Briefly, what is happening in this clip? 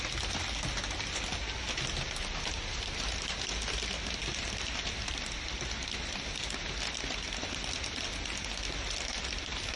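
Steady rain falling on garden shrubs, grass and leaves: an even hiss thick with many small drop taps.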